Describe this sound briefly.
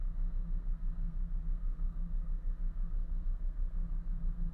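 Kenworth B-double prime mover's diesel engine idling steadily, the truck standing still.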